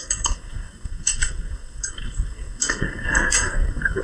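Computer keyboard keystrokes while code is typed: a quick run of clicks at the start, then a few single clicks spaced through the rest.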